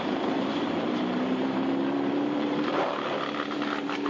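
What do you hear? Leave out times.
Bandit 18-inch wood chipper running empty with a steady, loud mechanical noise.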